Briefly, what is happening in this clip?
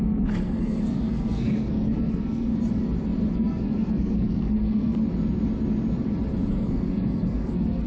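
Steady low rumble and hum of an airliner's jet engines at idle, heard inside the cabin as the aircraft taxis slowly.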